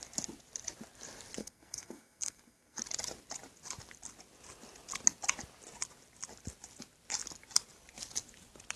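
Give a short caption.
A dog licking and chewing at a squeezed Go-Gurt yogurt tube: faint, irregular wet smacks and clicks of tongue and teeth, some coming in quick clusters.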